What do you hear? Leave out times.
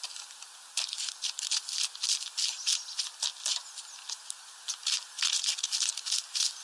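Common starlings pecking at sunflower seeds and husks on a feeder tray: a dense, irregular run of sharp beak taps and clicks with rustling of husks.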